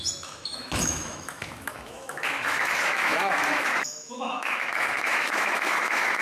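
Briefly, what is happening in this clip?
Table tennis rallies: the celluloid-plastic ball clicks sharply off rubber-faced rackets and bounces on the table in quick strings of taps with short pauses between points.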